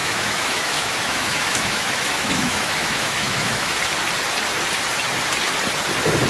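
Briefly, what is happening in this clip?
Heavy rain falling steadily, with water streaming off a roof edge.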